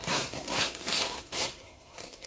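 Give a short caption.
Wrapping paper being torn and crumpled off a boxed toy by hand: irregular crinkling rustles and rips.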